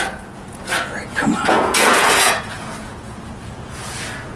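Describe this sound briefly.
Sheet metal clinking and clanking as it is handled and bent by hand.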